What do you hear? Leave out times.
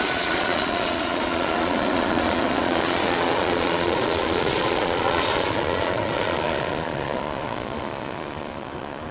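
Boeing 767 freighter jet passing low on final approach with gear down.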